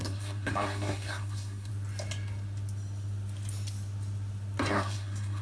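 Wooden spoon scooping a wet, cooked meat and vegetable mixture into a glass baking dish, with soft wet squishes and a few light knocks, the loudest about four and a half seconds in. A steady low hum runs underneath.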